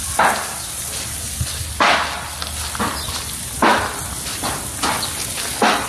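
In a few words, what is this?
footsteps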